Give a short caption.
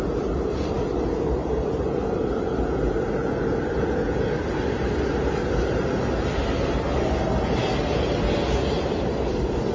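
Blizzard wind blasting against a phone microphone: a loud, steady deep rumble, with a faint whistling howl that slowly rises and falls.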